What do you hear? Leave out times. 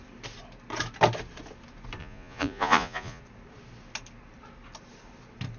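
Hard plastic card cases and cardboard being handled: scattered clicks, taps and knocks as encased trading cards are taken from a box and stacked on a table, over a low steady hum.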